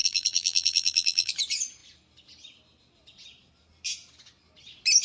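Fischer's lovebird chirping: a rapid run of shrill, high chirps, about ten a second, lasting nearly two seconds. Softer twittering follows, then two loud sharp calls near the end.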